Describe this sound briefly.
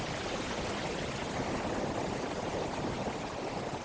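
Sea waves breaking and washing over a rocky shore.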